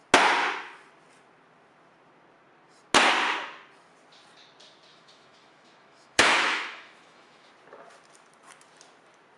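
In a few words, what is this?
kitchen utensils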